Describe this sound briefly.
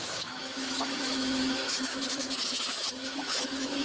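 Stiff-bristled hand brush scrubbing cloth seat upholstery, a run of irregular scratchy strokes.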